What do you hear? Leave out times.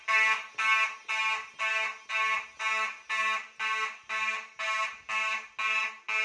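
Fire alarm horns on a Simplex 4002 system sounding in march time.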